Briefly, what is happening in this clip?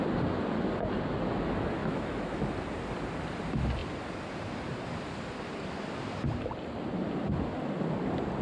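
Fast river water rushing around an open canoe running rapids, with a few short, sharp knocks.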